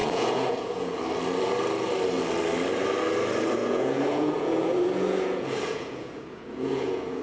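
C5 Corvette's V8, breathing through long-tube headers, an X-pipe and a titanium exhaust, accelerating hard away. The revs climb steadily for several seconds and break off about five seconds in, then come back in a shorter burst as the car pulls away and the sound falls off.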